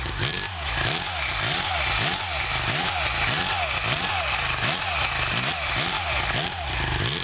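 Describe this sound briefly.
Sachs KM3 single-rotor Wankel engine running loudly.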